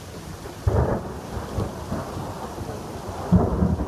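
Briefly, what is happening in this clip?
Thunder.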